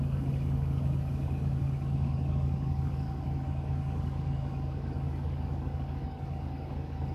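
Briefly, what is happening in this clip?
Helicopter's rotor and engine running in flight, heard from inside the cabin.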